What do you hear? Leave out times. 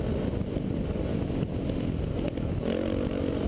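Off-road dirt bike engine running hard on a dirt trail.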